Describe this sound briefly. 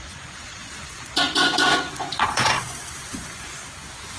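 Potato fries deep-frying in oil in a wok, a steady sizzle. A wire spider strainer scrapes and clinks against the wok in bursts as the fries are scooped out.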